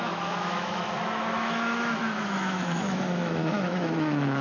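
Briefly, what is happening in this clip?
Subaru Impreza WRC S14's turbocharged flat-four engine at full rally pace.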